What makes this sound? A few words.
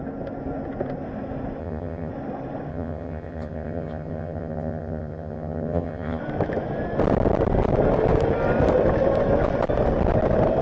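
electric motorcycle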